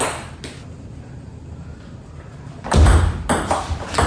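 Table tennis ball ticking off bats and table: a couple of lone ticks at the start, about two seconds of quiet, then a louder knock and a quick run of hits as a rally gets going.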